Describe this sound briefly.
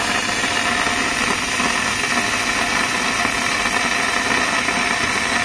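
20 kW fiber laser cutter (IPG source) cutting 50 mm mild steel with oxygen assist gas: a steady, loud hiss of the gas jet and burning steel through the cut.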